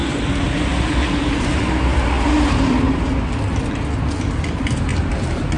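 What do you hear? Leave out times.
Steady low rumble of motor vehicle noise.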